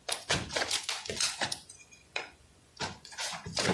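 A Mora knife's blade slitting and scraping along the plastic shrink-wrap of a cassette box: a quick series of short, faint scraping crackles with brief pauses between them, and a short gap about two seconds in.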